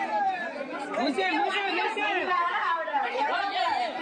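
Many voices talking over one another in loud, overlapping chatter.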